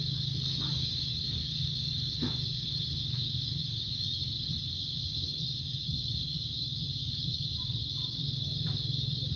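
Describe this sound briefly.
Insect chorus of crickets and cicadas.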